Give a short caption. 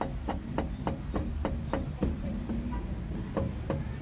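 A meat cleaver chopping roast meat on a wooden block.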